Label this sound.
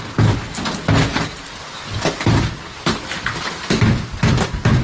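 knocking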